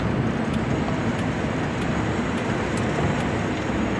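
Self-driving golf buggy moving along, a steady low rumble of its running and tyre noise from on board, with faint ticks now and then.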